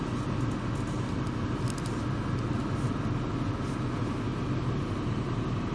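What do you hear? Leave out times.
Diesel multiple unit idling while standing still, heard from inside the passenger compartment: a steady, even low engine hum that does not change.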